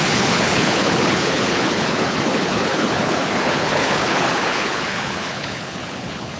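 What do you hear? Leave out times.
Sea surf breaking on the beach.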